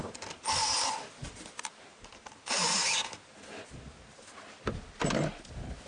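Bosch cordless drill-driver running twice in short half-second bursts, about half a second in and about two and a half seconds in, as it undoes a hose clamp on a heater hose. A sharp knock near the end.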